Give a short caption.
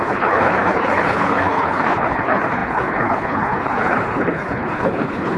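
Steady rush of wind and road noise on a cycling action camera's microphone while riding.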